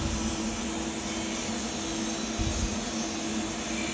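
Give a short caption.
Steady hum and hiss of a pipe-welding shop while a TIG arc burns on a 3-inch carbon steel pipe root pass.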